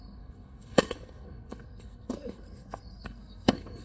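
Tennis ball struck by racquets during a rally on a hard court: a loud, sharp hit about a second in, a quieter hit between, and another loud hit near the end, with light footstep scuffs on the court.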